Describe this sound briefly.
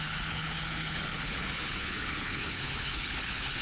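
1998 Suzuki GSX-R 600 SRAD's inline-four engine running under way, its note rising slowly and later settling to steadier pitches as the speed changes, over a steady rush of wind and road noise.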